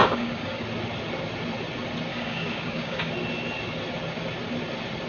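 Steady hiss of food cooking in a pan on the stove, with one sharp clack of a utensil against the pan about a third of half a second in and a fainter tap a few seconds later.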